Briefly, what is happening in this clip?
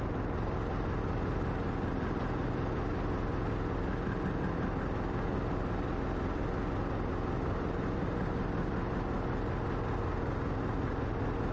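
Miniature railway locomotive, a Class 91 InterCity replica, running steadily along the track: a continuous mechanical drone with faint steady tones and no breaks.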